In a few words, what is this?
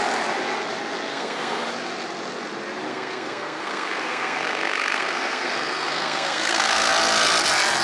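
race car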